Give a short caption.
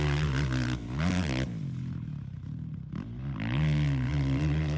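Motocross dirt bike engines revving hard and backing off through jumps, the pitch rising and falling. The sound swells loud several times as bikes pass close.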